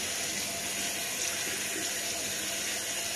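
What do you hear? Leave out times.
Kitchen tap running into a stainless-steel sink as raw pork is rinsed under the stream by hand.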